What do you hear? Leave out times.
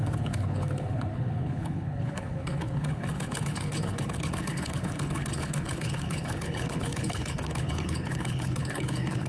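Sewing machine running steadily as it stitches through the cloth: a rapid, even clatter of needle strokes over a steady low hum.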